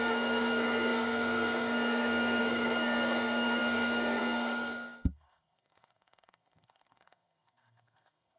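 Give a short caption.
Belt grinder running with a steady motor hum and hiss as a G10 scabbard-mouth piece is ground to shape against the belt.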